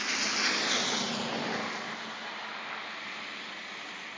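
A vehicle passing on a wet road: tyre hiss that swells about a second in and then fades away.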